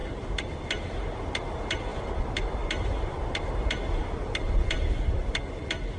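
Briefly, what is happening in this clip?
A steady tick-tock.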